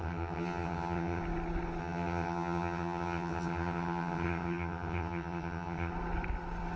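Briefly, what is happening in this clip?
Hison 1400 cc mini jet boat's engine running at speed, a steady drone with water and wind rushing past.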